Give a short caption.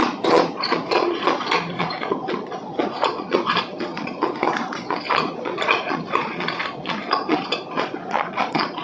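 Close-miked wet chewing and mouth sounds of a person eating braised chicken with glass noodles, with many small clicks and smacks.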